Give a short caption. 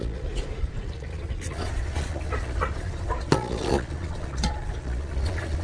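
Metal cooking pot and utensils knocking and clinking now and then, with stirring, over a low steady hum.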